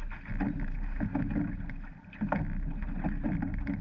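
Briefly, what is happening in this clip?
Water rushing and splashing along the hull of a rowed surf boat, heard close from a camera mounted on the boat, with wind noise. The loudness keeps swelling and dipping, without words.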